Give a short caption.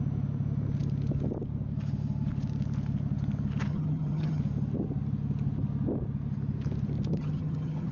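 Nissan Skyline GTS-t Type M's RB20DET turbocharged inline-six idling steadily through an aftermarket muffler, with a few short crunches on gravel on top.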